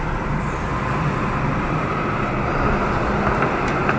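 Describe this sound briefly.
MTR M-train pulling out of a station, heard from inside the car.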